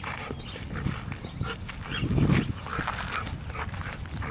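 Several dogs play-fighting: short dog vocalizations and scuffling, with a brief louder low rush about halfway through.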